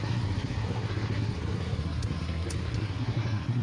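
An engine running steadily nearby with a low, rapid thrum that grows louder near the end, with a few faint clicks.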